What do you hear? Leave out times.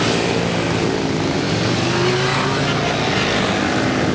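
Engines of a procession of motorcycles and motor scooters moving off and riding past one after another, several at once, their pitch rising and falling as each accelerates by.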